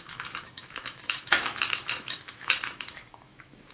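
Toy poodle eating dry kibble from a bowl: irregular crunches and clicks as it takes and chews the pieces, a few louder than the rest.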